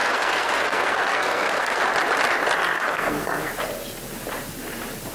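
Audience applauding in a large hall, the clapping dying away about three seconds in, leaving faint voices and room noise.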